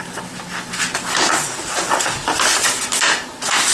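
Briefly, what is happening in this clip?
A sheet of letter-size paper rustling and crinkling in a series of short scrapes as hands fold, lift and crease it against a table.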